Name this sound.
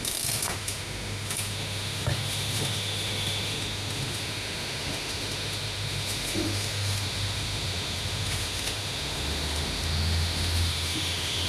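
handling noise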